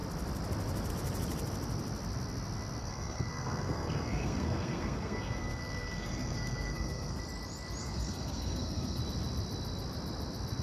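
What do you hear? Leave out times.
Outdoor ambience: a steady, high insect drone like crickets over a constant low rumble, with a few short chirps scattered through.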